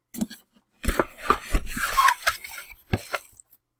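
Cardboard box and its packing foam being opened and handled: a couple of light taps, then about two seconds of dense rustling and scraping that thins out into a few clicks.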